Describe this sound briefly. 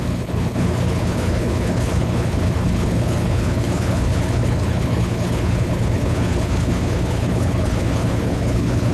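Motorboat engine running steadily at wakesurfing speed, a low drone under the rush of wind and churning wake water.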